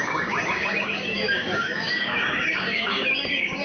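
White-rumped shama (murai batu) singing: a fast run of rising notes in the first second, then a stream of varied phrases, with voices in the background.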